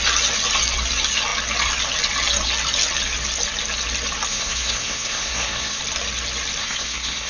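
Floured chicken pieces deep-frying in hot oil, a steady sizzling hiss of bubbling oil.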